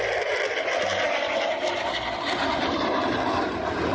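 Aircraft flying overhead in an air show display, its engine noise a loud, steady rush.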